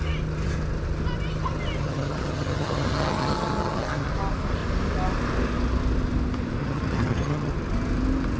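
Steady rumble of road traffic on a busy street, with the hum of vehicle engines, one hum giving way to another about halfway through.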